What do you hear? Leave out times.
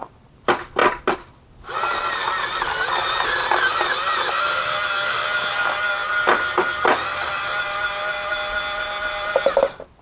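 DIY pellet feeder's electric motor running with a steady whine in three runs separated by brief stops, with a few sharp clicks in the gap before the last run.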